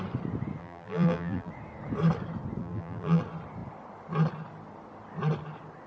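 A lioness roaring: a series of six short, deep grunts, about one a second, which is the grunting run of a lion's roar.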